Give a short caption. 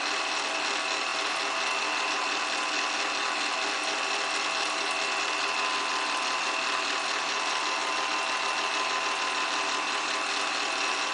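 8mm film projector running, a steady mechanical whirr and clatter with a constant whine.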